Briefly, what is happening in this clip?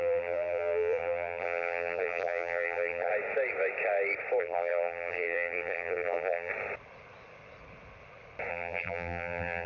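Single-sideband voice from a distant station heard through the speaker of a small Yaesu HF transceiver, thin and narrow-band over a hiss of band noise.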